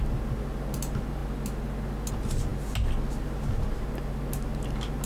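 Computer keyboard keystrokes: a handful of separate clicks about a second apart, over a low steady hum.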